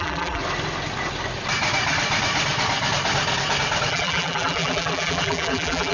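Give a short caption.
Steam traction engines driving past one after another, running with a rapid, even rhythmic beat. The sound dips briefly.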